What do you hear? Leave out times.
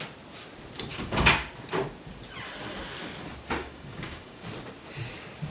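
Garlic cloves being peeled by hand at a kitchen counter.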